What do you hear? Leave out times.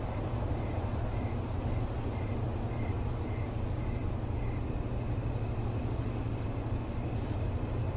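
Night-time insect ambience: a steady high-pitched drone of crickets.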